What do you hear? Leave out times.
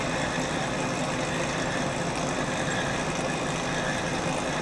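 Engine lathe turning down the outer diameter of steel bar stock: a steady running sound of the machine with the tool cutting.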